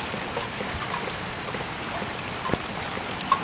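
Rain falling steadily, with scattered drops ticking close by.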